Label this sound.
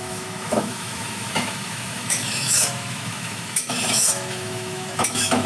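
stirring pan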